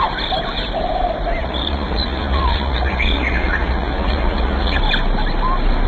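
Outdoor ambience: a steady background hiss with scattered faint, short chirping calls throughout.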